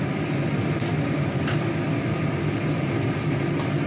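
A steady low mechanical hum with an even background noise. Two faint ticks come about a second and about one and a half seconds in.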